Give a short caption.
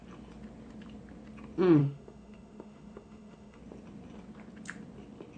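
A person chewing a mouthful of spaghetti salad close to the microphone.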